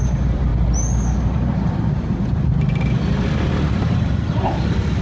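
Street traffic noise: a steady low engine rumble with vehicles passing by, and two short high chirps near the start.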